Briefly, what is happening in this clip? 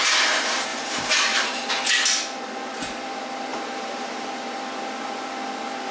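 Arc welding on steel tubing.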